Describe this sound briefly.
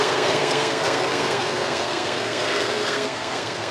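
A pack of IMCA Sport Mod dirt-track race cars at racing speed, their V8 engines blending into a steady drone that swells slightly and eases as the cars come round.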